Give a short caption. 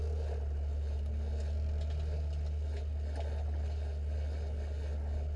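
Outboard motor running steadily with the boat under way, a constant low drone mixed with the rush of water along the hull.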